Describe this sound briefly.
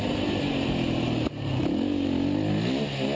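KTM 450 race quad's single-cylinder four-stroke engine, heard onboard at full race pace, revving up and down again and again as the throttle is opened and chopped.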